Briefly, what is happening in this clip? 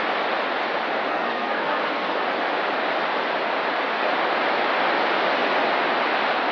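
Ocean surf washing steadily, an even hiss with no single breaking wave standing out.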